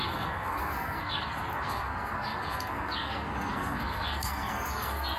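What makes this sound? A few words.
bird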